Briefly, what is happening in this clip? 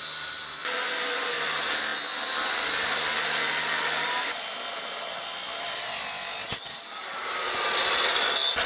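Angle grinder cutting through a thick solid steel round bar, about 80–90 mm across: a steady high grinding whine with a hiss of sparks.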